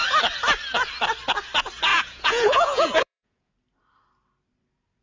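Loud, rapid burst of laughter from a laughing-monkey meme clip, repeated 'ha' sounds rising and falling in pitch, cutting off suddenly about three seconds in.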